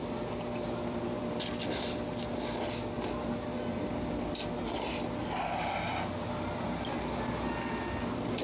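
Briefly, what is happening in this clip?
Ramen noodles slurped in several short bursts, with chewing, over a steady machine hum with several fixed tones.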